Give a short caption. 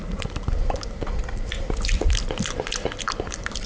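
Close-up mouth sounds into a microphone: a rapid, irregular stream of wet clicks and pops from the lips and tongue.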